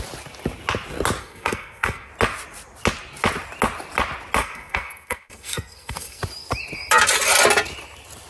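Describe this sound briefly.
Sandstone blocks and gravel being worked by hand and shovel.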